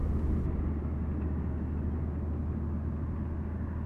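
Steady low rumble of a running vehicle: an even drone with no change in pitch.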